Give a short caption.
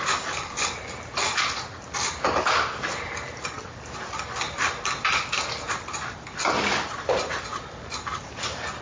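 Scattered light clinks, taps and scrapes of a utensil against dishes as cat food is portioned into bowls.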